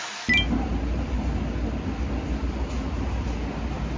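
Passenger train car running, heard from inside as a steady, loud low rumble that starts abruptly about half a second in, with a brief high ring at its start.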